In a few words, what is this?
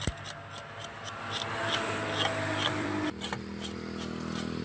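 fish scaling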